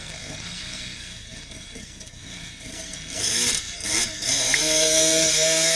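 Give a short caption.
Enduro motorcycle engine heard from on the bike, revving hard in bursts as the throttle is opened and closed, its pitch rising and falling.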